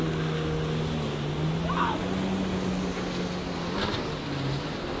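Watercraft engine running steadily over the wash of waves and wind, rising a little in pitch about one and a half seconds in, then dropping off near the end.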